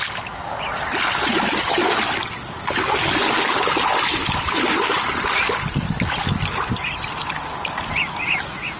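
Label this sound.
water splashing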